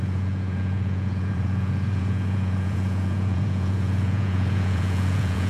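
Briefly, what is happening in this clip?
Case IH Steiger 9330 articulated four-wheel-drive tractor's diesel engine running steadily under load while it pulls a hay merger, a deep even drone that grows gradually louder and brighter as the tractor comes closer.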